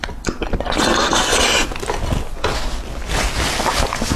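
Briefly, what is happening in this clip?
Close-miked mouth sounds of a man biting and chewing braised pork knuckle: a string of wet clicks and smacks.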